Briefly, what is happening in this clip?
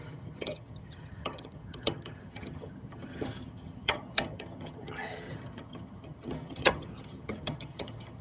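Hand tools clicking, scraping and clanking against the steel steering kingpin fittings of a Greenfield E2000 ride-on mower, with scattered sharp metallic clicks and a few louder clanks.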